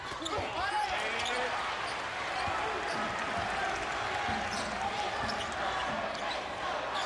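A basketball being dribbled on a hardwood court over the steady noise of an arena crowd.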